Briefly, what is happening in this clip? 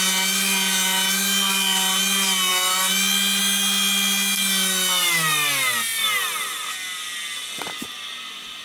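Bench grinder fitted with a cotton buffing wheel, running steadily while a forged steel blade is held against it and polished with fine compound.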